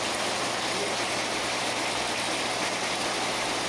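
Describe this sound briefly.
Steady rush of running water from an aquarium's water circulation, even and unbroken, over a low steady hum.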